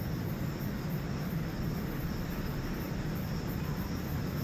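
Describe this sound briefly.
Crickets chirping in an even, repeating pulse, over a steady low hum.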